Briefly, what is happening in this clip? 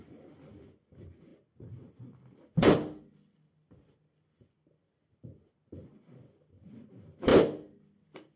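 Latex party balloons squeezed and stomped on by socked feet until they burst: five loud pops spread through, with rubbery squeaking, rubbing and softer thuds while the balloons are pressed between bursts.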